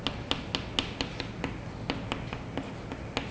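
Chalk on a chalkboard, writing in capital letters: a faint run of sharp taps and short scrapes, about four a second at first, then a few more spaced out.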